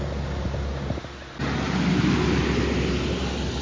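Diesel truck engine running steadily. About a second in it switches abruptly to a louder hiss of a tanker truck's tyres running through water on a wet highway, with the engine rumbling underneath.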